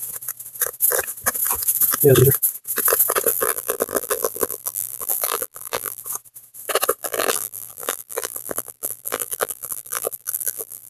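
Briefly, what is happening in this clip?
Serrated knife sawing through a rubber car floor mat and its carpet backing, in short, irregular strokes.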